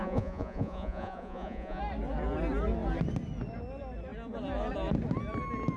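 Fireworks going off overhead with several sharp bangs and cracks, over a crowd of people talking and shouting. A long whistle sounds near the end.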